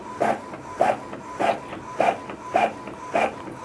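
Epson L3250 ink-tank inkjet printer printing a page: a short mechanical burst repeats evenly a little under twice a second as the print head sweeps and the paper advances, over a faint steady whine.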